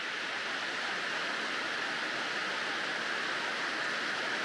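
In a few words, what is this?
rain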